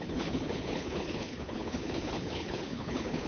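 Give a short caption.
Loaded freight wagons rolling past close by, their steel wheels clacking over the rail joints in an unbroken stream of clicks over a steady rumble.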